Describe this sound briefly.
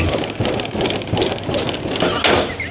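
Outdoor car show background sound.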